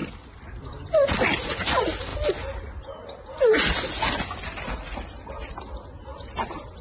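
A dog's short whimpering yips in a few bursts, about 1.1, 1.5 and 3.5 seconds in, each falling in pitch, over gravel scuffing under paws.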